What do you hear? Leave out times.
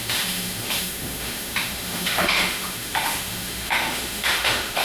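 Kottu roti being chopped and mixed on a flat-top griddle: two metal blades clank against the steel plate in irregular runs of strikes over a steady sizzle.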